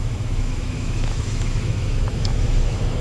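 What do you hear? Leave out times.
Steady low rumble.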